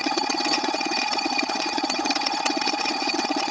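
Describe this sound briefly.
Steady engine-like drone with a fast, even pulsing, holding one pitch.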